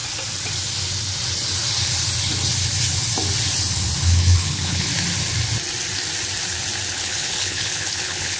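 Tomato and onion pieces frying in hot oil in a kadai, with a steady sizzle, while a wooden spatula stirs them round the pan.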